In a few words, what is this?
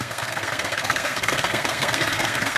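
water splash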